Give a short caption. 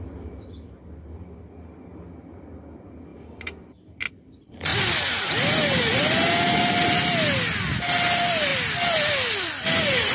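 Power-tool work on white PVC sheet.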